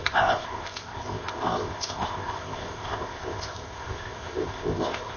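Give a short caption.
Close-miked chewing of a mouthful of spicy aloo nimki.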